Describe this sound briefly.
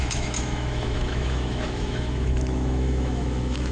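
An engine running steadily at idle.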